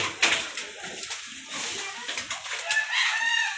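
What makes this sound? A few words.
rooster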